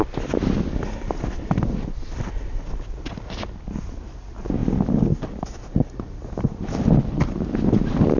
Court-St.-Étienne, Belgique - Rolling a snowball
Rolling a very very big snowball in a pasture.